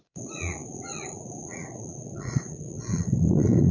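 Crows cawing repeatedly in a string of short calls about twice a second, over a steady high hiss. Near the end a louder low rumbling noise takes over.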